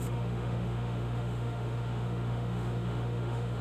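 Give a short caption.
A steady low hum made of several even tones, unchanging throughout.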